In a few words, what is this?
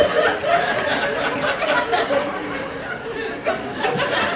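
laughter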